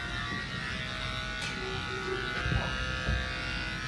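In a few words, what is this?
hair clippers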